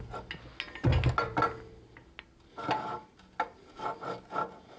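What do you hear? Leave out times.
Fly press driving a chisel into a hot iron bar.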